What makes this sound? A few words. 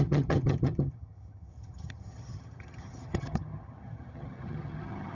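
door knock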